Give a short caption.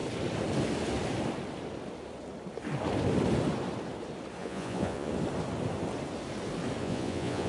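Sea water rushing and splashing around a sailboat under way.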